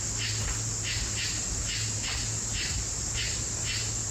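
Insects chirping in an even rhythm, about three short high chirps a second, over a steady high-pitched hum.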